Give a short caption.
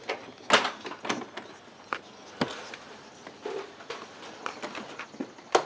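Handling noise from a hand-held camera being moved about: an irregular run of knocks, clicks and rustles.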